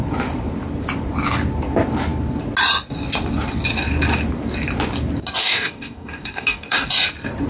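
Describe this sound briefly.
Metal spoon clinking and scraping against a plate while scooping food, in scattered knocks.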